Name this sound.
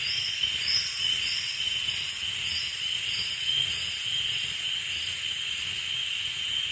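soundscape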